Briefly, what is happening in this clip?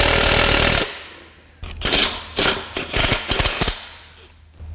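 Four mallet knocks driving a control-arm bolt home.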